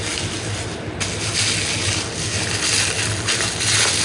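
Bubble wrap rustling and crinkling as a wrapped item is pulled open, with a few faint sharp crackles.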